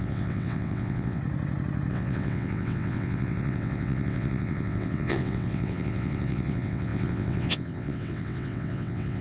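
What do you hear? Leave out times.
Single-cylinder diesel engine of a Kubota RT120 two-wheel walking tractor running steadily with a rapid, even firing beat as it works through mud.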